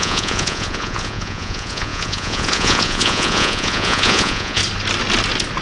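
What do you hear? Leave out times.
Heavy rain during a thunderstorm, drops hitting the window glass as a dense crackle of small ticks.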